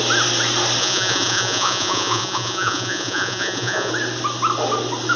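Pinscher puppy whining: a quick run of short, high-pitched cries, each rising and falling, about three a second, over a steady hiss. The owner takes the crying for the puppy missing its mother.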